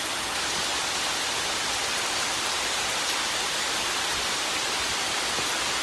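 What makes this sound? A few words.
rain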